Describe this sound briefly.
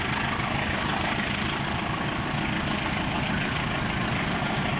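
Diesel-electric locomotive engine running steadily as it hauls a coal train of hopper wagons toward the listener.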